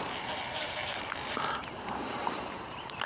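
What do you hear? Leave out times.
Spinning reel working against a hooked carp: irregular clicks and a whirring of the reel's gears and drag.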